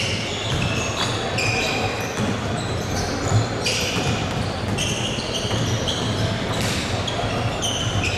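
Basketball game on an indoor court: a ball being dribbled, with players' shoes squeaking on the floor in many short, high squeals of shifting pitch.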